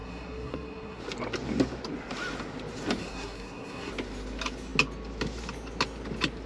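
A Jeep running slowly on an off-road trail, its engine a steady low hum, with sharp knocks and rattles scattered through as it works over rough ground.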